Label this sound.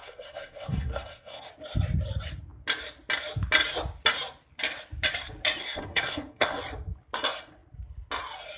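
spoon stirring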